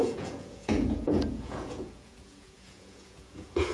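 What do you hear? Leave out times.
Wooden boards knocking and clunking against each other and the washer as a length of 1x2 is worked into a twisted steel cable puller. There are about six separate sharp knocks.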